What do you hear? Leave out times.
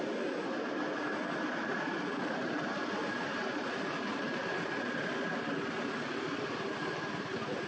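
Steady outdoor background noise.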